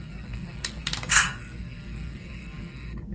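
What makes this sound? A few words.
model train motor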